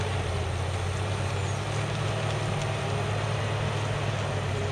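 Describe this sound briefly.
Diesel engine of a Caterpillar 973C track loader running steadily as a deep drone.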